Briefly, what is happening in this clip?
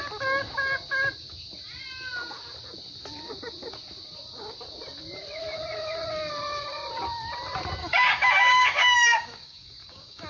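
Chickens clucking.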